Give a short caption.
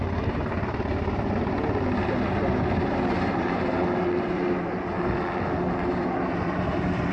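Search-and-rescue helicopter in flight overhead, its rotors and engines making a loud, steady sound throughout.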